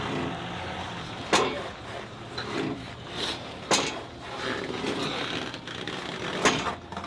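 Steel car-deadlift frame loaded with a small Kia Picanto clanking as the strongman lifts it on the side handles, three sharp knocks a couple of seconds apart, over a steady low hum.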